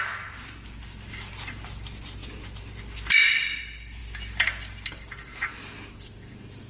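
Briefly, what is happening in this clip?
A hand wrench clinking and scraping on the clutch release arm nut and linkage of a 1980 Suzuki RM125 as it is loosened, with irregular small metal clicks.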